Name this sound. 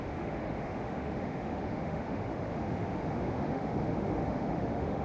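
wind and surf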